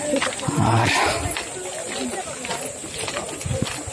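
Voices of a group of people talking in the background, with one louder call about a second in.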